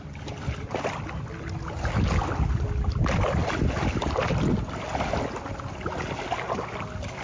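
Muddy floodwater sloshing and splashing around legs wading knee-deep through it, in uneven surges with each stride.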